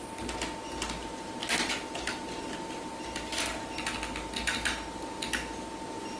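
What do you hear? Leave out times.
Computer keyboard typing: irregular clicks of keys being struck, some in quick runs, over a faint steady whine.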